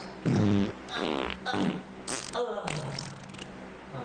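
A string of comic fart noises: about five short bursts in quick succession, varying in pitch, with one short hissing burst near the middle.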